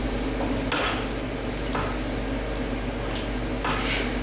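A few light clinks of a small porcelain coffee cup being handled on its saucer and the table, the sharpest about a second in and a softer one near the end as the cup is lifted to drink, over a steady low hum.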